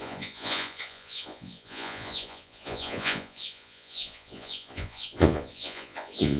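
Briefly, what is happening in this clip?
Plastering trowel scraping and tapping as plaster is spread over a ceiling: scattered knocks and clicks.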